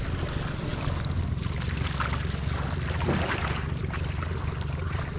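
Steady wind rumble on the microphone.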